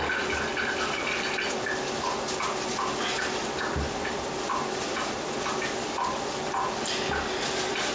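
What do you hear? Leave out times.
Paper towel rustling as red potatoes are rubbed dry by hand, with three soft thumps as the potatoes are set down one by one on a cutting board.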